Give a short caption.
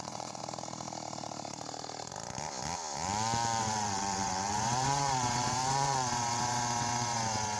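Stihl MS 381 two-stroke chainsaw cutting into the base of a kapok tree trunk, the engine pitch wavering under load.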